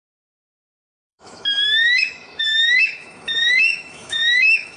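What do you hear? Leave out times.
A gull calling.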